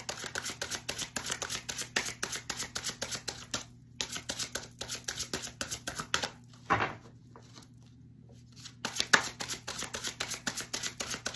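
A deck of tarot cards being shuffled by hand: three runs of rapid flicking clicks, separated by short pauses, with one brief louder sound about halfway through.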